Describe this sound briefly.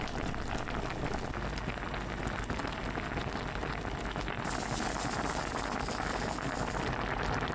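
Thick red tteokbokki sauce with rice cakes, fish cakes and oysters simmering in a pot, bubbling and popping in a dense, continuous crackle.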